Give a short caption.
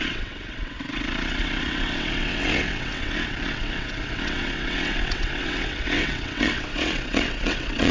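Dirt bike engine, a 2007 Yamaha YZ450F four-stroke single, running under load on a trail ride, its pitch rising and falling as the throttle is worked. Frequent short knocks and clatter run through it as the bike goes over rough ground.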